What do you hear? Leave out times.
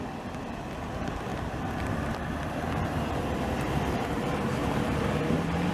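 Old Ganz UV tram rolling past on wet rails through a curve, over a steady wet hiss.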